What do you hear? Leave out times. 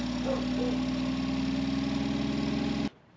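Engine of a 1949 White Super tow truck running steadily.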